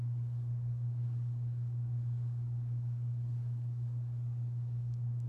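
A steady, low-pitched hum holding one constant tone, with no change in pitch or level.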